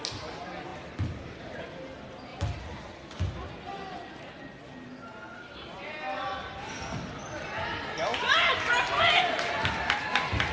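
Basketball bounced three times on a hardwood gym floor as a player readies a free throw, then the crowd's voices rise and swell into cheering after the shot.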